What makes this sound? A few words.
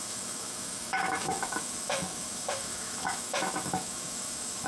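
oil pump gears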